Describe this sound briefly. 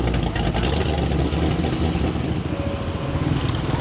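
Several V8 cars, among them a Ford Mustang GT's 5.0 V8, rumbling past one after another at low speed.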